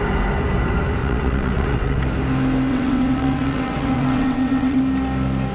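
Speedboat engine running steadily as the boat moves off across the water.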